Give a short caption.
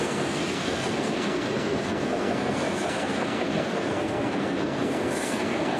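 Cars of a long BNSF coal train rolling past close by: a loud, steady rumble and rattle of steel wheels on the rails.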